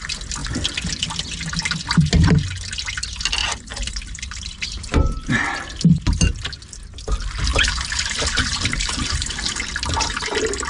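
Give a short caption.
Water draining out of the OMC 140 engine's cooling passages at the water pump as it comes off: dripping and splashing.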